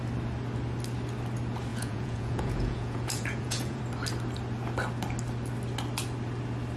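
Steady low hum with scattered light clicks and taps, one sharper tick about three seconds in.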